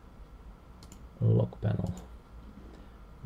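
A few faint, separate clicks of a computer mouse as a settings checkbox is clicked, with a brief low hum of voice about one and a half seconds in.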